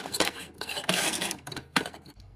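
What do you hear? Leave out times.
Hand ratchet clicking in short runs as bolts are backed out of the timing cover and cam sprocket at the front of a GM LQ9 6-litre V8 block, with metal clinks between strokes.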